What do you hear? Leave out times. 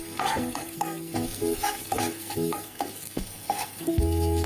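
Metal spoon stirring and scraping chopped shallots, garlic and chillies as they sizzle in oil in a metal wok.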